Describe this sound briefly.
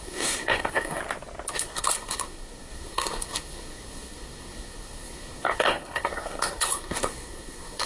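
Brass .30-06 rifle cases clinking as they are lifted from and set back into a plastic loading block, with the clicks of a hand priming tool seating large rifle primers. The clinks come irregularly.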